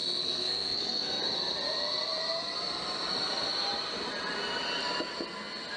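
A Bombardier Flexity Berlin low-floor tram passing close by on street track, with a steady high-pitched squeal and a rising electric whine over the rolling noise. Two short knocks come about five seconds in.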